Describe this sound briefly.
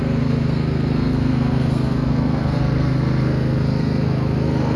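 Simplicity garden tractor engine running steadily while it tows a weighted tine dethatcher across the lawn, growing slightly quieter as it moves away.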